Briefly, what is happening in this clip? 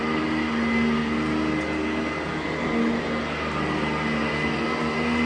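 Sanitaire SC899 direct-air commercial upright vacuum running on carpet: a steady high motor whine over a noisy hum.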